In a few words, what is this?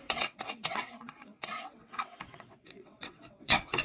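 spoon and pan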